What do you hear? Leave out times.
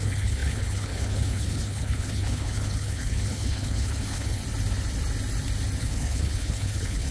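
Water trickling and running in an indoor atrium's rock stream and waterfall feature, over a steady low hum.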